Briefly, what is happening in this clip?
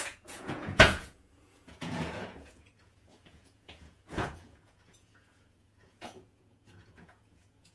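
Kitchen handling sounds: things being set down and cupboards and drawers opening and closing, a run of knocks and clatters.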